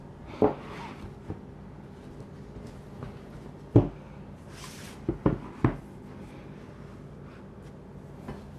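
Thick paperback books being set down and stood upright on a tabletop: a knock just under a second in, another at about four seconds, and a quick run of three knocks around five to six seconds, with soft sliding and rubbing of the covers between.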